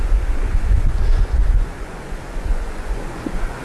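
Wind buffeting the microphone: a gusty, uneven rumble that sets in suddenly, is strongest in the first two seconds and eases after that.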